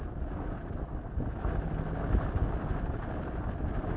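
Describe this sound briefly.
Steady low background rumble with a few faint clicks.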